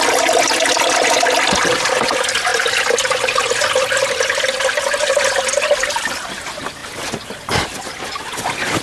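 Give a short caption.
Water from a small submersible pump pouring and swirling in a Blue Bowl concentrator.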